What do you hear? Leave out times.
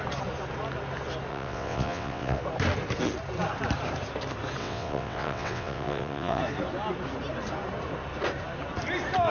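Scattered shouts and calls of players during a soccer game, with a few sharp thuds of the soccer ball being struck.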